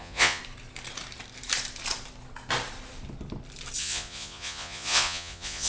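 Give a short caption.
Clear plastic shrink-wrap being torn and peeled off a small trading-card box, crinkling in quick irregular bursts with a few sharper crackles.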